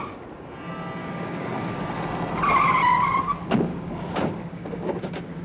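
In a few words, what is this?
car tyres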